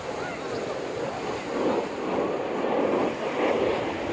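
Surf washing onto the beach, with wind buffeting the microphone.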